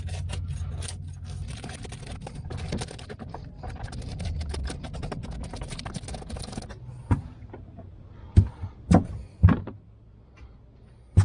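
Knife blade scraping the scales off a gutted fish on a plastic plate: rapid, repeated scrapes for about seven seconds. Then a few separate knocks.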